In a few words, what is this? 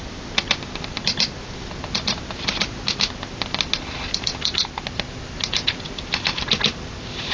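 book pages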